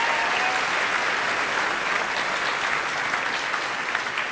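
A theatre audience applauding, a dense steady clapping that eases off slightly toward the end.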